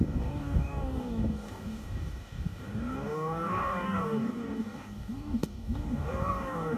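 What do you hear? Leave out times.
Hereford bull bellowing.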